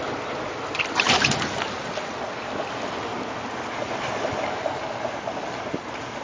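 Steady wind and surf noise on an ocean pier, with a short cluster of sharp sounds about half a second in.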